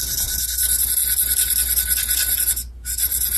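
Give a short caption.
Steel knife blade stroked back and forth on a wet diamond waterstone: a quick run of light scraping strokes.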